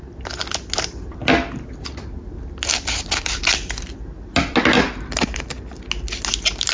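Foil Pokémon booster pack wrapper being opened by hand: crinkling and tearing of the foil, with scattered sharp crackles, the loudest about four and a half seconds in.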